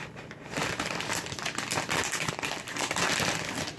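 Plastic snack packet crinkling in the hands in several irregular bursts as stuck-together strips of dried roasted squid are pulled out of it.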